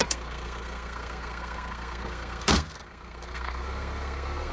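Rover SD1 2400 SD Turbo's 2.4-litre four-cylinder turbodiesel running with a steady low drone. A sharp clunk comes about halfway through, then the drivetrain grows louder as the car pulls away under load. The freshly fitted LT77 gearbox sounds awful, like a bag of loose spanners, which the owner thinks is the gearbox input shaft.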